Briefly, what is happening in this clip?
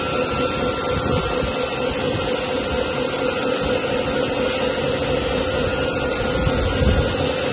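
Electric hydraulic pump of a metal 1/14 8x8 RC hook-lift truck running with a steady whine as the hook arm hauls a steel container up onto the truck bed.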